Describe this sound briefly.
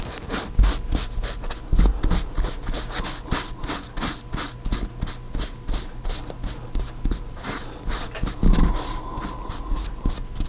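Cloth rag rubbing back and forth over a gun's engraved metal markings, wiping off excess paint from the color fill: a continuous run of quick, scratchy strokes with a few soft bumps.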